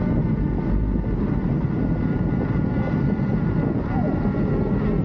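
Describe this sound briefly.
Steady wind buffeting and road rush on an action camera's microphone while riding an electric unicycle, with a faint whine that drifts slightly in pitch.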